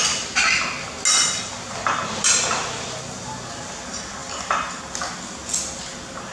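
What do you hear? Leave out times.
Metal spoons clinking and scraping against ceramic plates during a meal.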